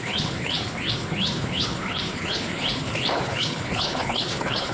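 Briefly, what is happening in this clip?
A small child making growling engine noises with his voice while pushing a plastic toy tractor across a concrete floor.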